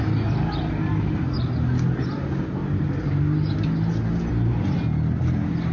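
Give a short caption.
Outdoor street ambience: a motor vehicle engine running steadily with a low hum, and a few faint bird chirps scattered through.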